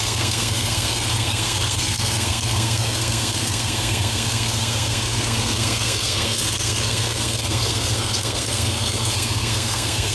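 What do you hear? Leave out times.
Battered chicken pieces deep-frying in hot oil.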